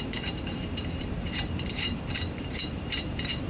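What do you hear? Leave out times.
Small metal Allen-head screw being threaded by hand into a camera slider's threaded insert, giving a string of light, irregular metallic clicks and ticks.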